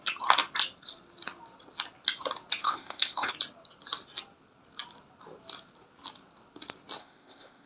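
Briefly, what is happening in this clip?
A person chewing and biting on cooked chicken feet, gnawing the skin off the bones: an irregular stream of short sharp mouth clicks and smacks.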